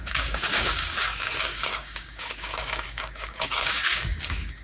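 Small plastic zip bags of diamond-painting drills crinkling and rustling as they are picked up and handled, a dense run of crackling that stops shortly before the end.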